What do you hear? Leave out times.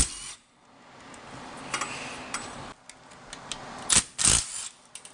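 Metal tools and engine parts clinking and knocking as a Toyota 2JZ engine is taken apart by hand: a few sharp knocks.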